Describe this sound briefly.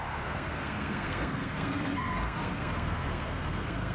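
Large engine of a stripped-down show car running hard, revs rising and falling in steps while the rear tyres spin and skid through burnouts and doughnuts.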